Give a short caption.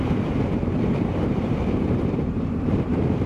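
BMW R1250 GS boxer-twin motorcycle engine running steadily at road speed, with wind rushing over the microphone.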